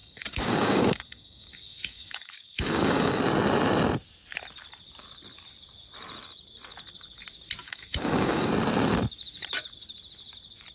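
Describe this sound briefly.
Sharp metal clicks as the small folding 笑's wood stove is fitted together.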